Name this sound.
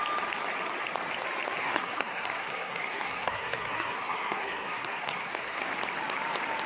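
applause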